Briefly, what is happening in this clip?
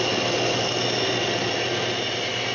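Band saw running and cutting through a wooden drawer blank, slicing off its front and back ends.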